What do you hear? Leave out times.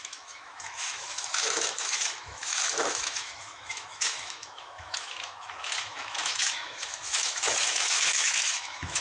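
Wooden rolling pin rolling out dough on a sheet of baking paper: repeated rustling, scraping strokes of the paper against the counter, with a few sharp knocks.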